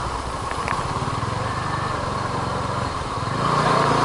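TVS Apache RTR 200 4V's single-cylinder engine running at low speed, growing louder near the end.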